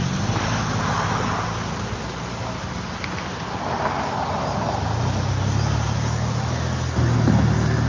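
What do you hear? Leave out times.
Outdoor traffic: cars passing by in several swells of tyre and engine noise.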